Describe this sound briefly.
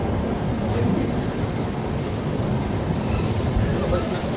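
Steady rumbling noise of an Indian passenger train running on its tracks, with people's voices faintly mixed in.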